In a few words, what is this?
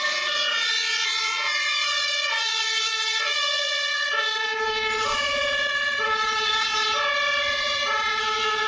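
siren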